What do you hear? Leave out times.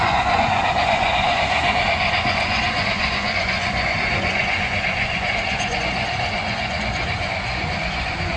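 HO scale model freight train, a steam locomotive pulling freight cars, running past on the layout track.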